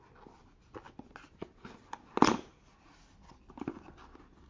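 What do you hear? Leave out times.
Small cardboard product box being opened and its packing handled: scattered clicks, scrapes and snips.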